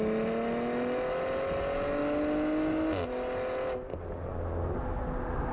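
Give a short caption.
B9 Audi RS4's twin-turbo V6 exhaust through a Milltek non-resonated sports exhaust, heard close to the tailpipes while driving, with wind and road noise.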